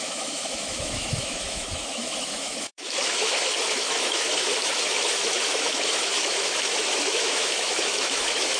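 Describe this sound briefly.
Shallow river flowing over rocks: a steady rush of water whose character shifts abruptly at three cuts.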